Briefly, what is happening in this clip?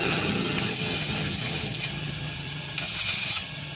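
Stick-welding arc on galvanized square steel tubing, crackling and sputtering in bursts as the electrode is struck and run along a frame joint.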